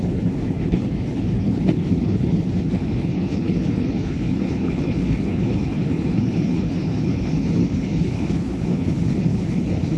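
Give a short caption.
Steady roar of a passenger airplane in flight, heard inside the cabin: engine and airflow noise, deep and even, with a faint high whine above it.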